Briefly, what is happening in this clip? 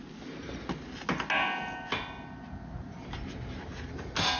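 Metal striking metal during wrench work: four sharp clangs, each ringing on briefly.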